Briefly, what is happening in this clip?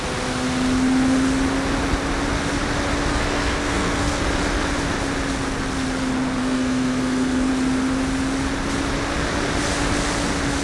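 Parkzone P-51D Mustang's brushless electric motor and propeller running in flight, a steady hum whose pitch rises and falls slightly a few times. Heard from on board the plane, with air rushing over the microphone.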